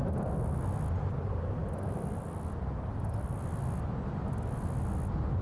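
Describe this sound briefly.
Cricket chirping.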